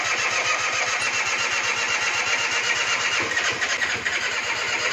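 Electric starter cranking the Junak 806 scooter's 50cc two-stroke engine: a steady whirring with fast, even pulsing that never picks up, so the engine does not catch. The owner puts the failure down to a fouled spark plug.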